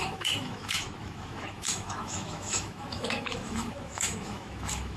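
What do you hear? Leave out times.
Close-miked chewing of a steamed momo dipped in red chutney.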